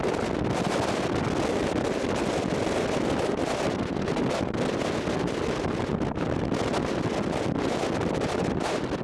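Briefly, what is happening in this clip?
Steady wind rushing over the microphone of a camera on a moving motorcycle.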